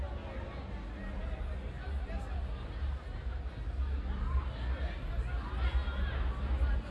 vancouver, granville street, friday night party zone
friday night in downtowns favourite party zone. police cars block the street. big crowd of people all over the street and in rows in front of different clubs.
soundmap international
social ambiences/ listen to the people - in & outdoor nearfield recordings